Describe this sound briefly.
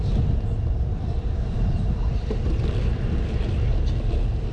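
Wind buffeting the microphone of a camera riding on a moving bicycle: a steady low rumble, mixed with road noise.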